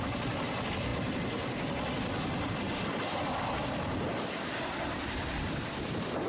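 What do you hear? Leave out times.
Boeing Chinook tandem-rotor helicopter running loud at close range, a steady rotor rumble under a high turbine whine, as it lifts off and climbs away overhead.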